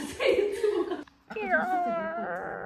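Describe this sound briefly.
Young women talking and laughing excitedly.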